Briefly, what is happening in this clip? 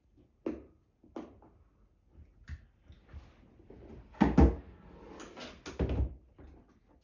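Capuchin monkeys rummaging with toys: irregular knocks, rustling and clatter.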